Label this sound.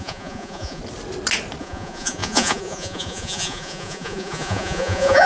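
rooster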